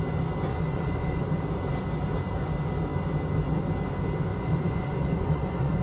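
A steady low machine hum with a faint high steady tone above it, like a fan or bench equipment running. A single short click comes near the end.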